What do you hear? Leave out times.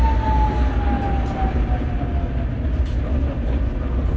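Electric tram running with a heavy low rumble.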